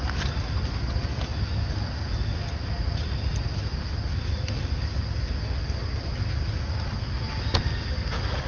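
Forest insects droning in one steady high tone over a low rumble, with scattered light clicks and one sharper click about seven and a half seconds in.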